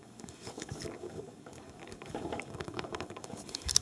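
Compression crimping tool being squeezed shut on a BNC connector on RG6 coax cable: faint creaks, rustles and small clicks from the tool and hands, with a sharper click near the end.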